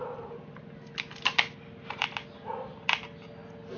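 Short sharp clicks of an ASG Dan Wesson 715 airsoft revolver's metal parts being handled: a quick cluster of clicks about a second in, a pair just after two seconds, another near three seconds, and the loudest click at the end.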